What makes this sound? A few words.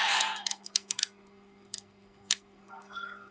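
screwdriver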